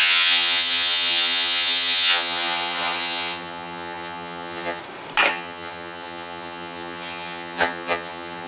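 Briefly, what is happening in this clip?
Jet of nitrogen gas from a hose nozzle blowing a rinsed glass coverslip dry.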